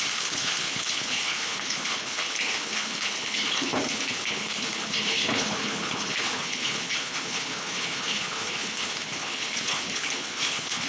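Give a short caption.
Boondi (drops of gram-flour batter) deep-frying in hot oil in a kadai: a steady sizzle full of fine crackles, the boondi still not cooked through. Now and then a wire skimmer stirring them clicks and scrapes against the pan.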